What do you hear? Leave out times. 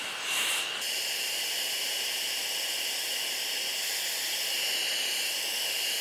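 Brazing torch flame hissing steadily against a copper tee joint as it is heated and brazing rod is fed in for a full-penetration braze joint. The hiss changes character abruptly a few times.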